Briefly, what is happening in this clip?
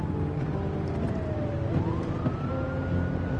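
Emergency-vehicle siren wailing: its pitch rises quickly.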